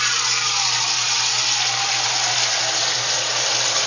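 Tap water spraying from a faucet's shower-spray nozzle into a metal cooking pot as it fills: a steady rush of water that starts abruptly just after the start.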